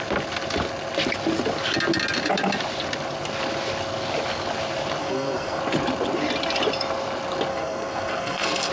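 Several knocks and thumps on a fiberglass bass boat in the first few seconds, the loudest about two seconds in, as gear and the caught fish are handled. Under them run steady wind and water noise and a faint steady hum.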